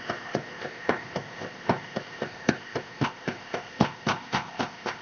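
Butcher's cleaver chopping raw beef into qeema on a wooden chopping block, steady rapid blows about three to four a second.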